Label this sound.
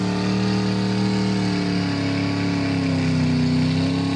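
truck engine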